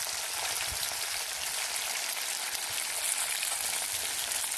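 Whole mutton snapper frying in hot oil in a cast-iron pot: a steady sizzling crackle.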